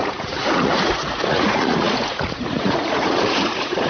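Shallow stream water sloshing and splashing in a few surges as someone stamps and wades through the grassy bank to drive fish into a scoop net (kick-netting). The loudest surge comes about two seconds in.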